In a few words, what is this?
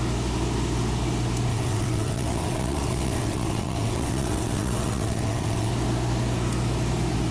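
steam cleaner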